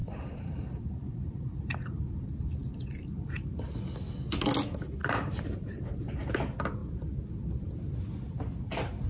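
Lab glassware being handled: a glass pipette, an Erlenmeyer flask and a rubber stopper knock and clink a few times as the catalyst goes in and the stopper is pushed home. The loudest knocks come in a quick pair about four and a half seconds in, with fainter ones later, over a faint steady hum.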